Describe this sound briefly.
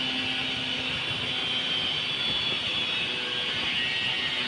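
Handheld electric angle grinder cutting through a ceramic wall tile, a loud steady high-pitched whine as the disc grinds along the cut line.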